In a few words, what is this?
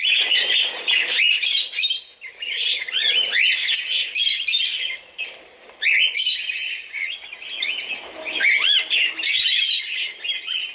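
cockatiel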